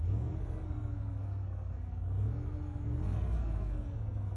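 Chevy Silverado pickup's engine running, revved lightly so its pitch rises and falls a few times over a steady low drone.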